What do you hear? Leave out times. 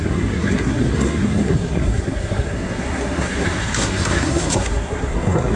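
Wind buffeting the phone's microphone: a steady low rumble.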